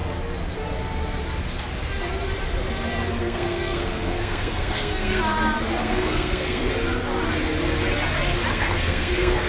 碧潭風景區, Xindian Dist., New Taipei City - the variety of restaurants and shops
Walking through the variety of restaurants and shops
New Taipei City, Taiwan